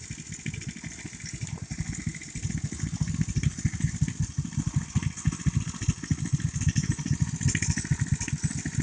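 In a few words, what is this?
small engine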